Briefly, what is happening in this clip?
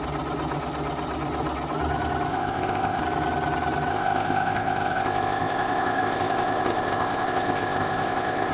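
Bernina sewing machine stitching in two long runs, its motor whine stepping up in pitch as the speed rises.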